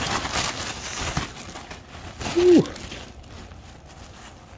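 Thin clear plastic garment bag crinkling as it is torn open and the scrubs top is pulled out of it, fading after about two seconds. A brief hum-like pitched sound comes a little past halfway.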